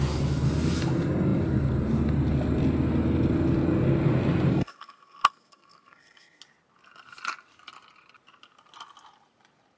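Steady low rumble of a car's engine and road noise, heard inside the cabin while driving, which cuts off suddenly about five seconds in. Near silence follows, with a few faint clicks and scrapes.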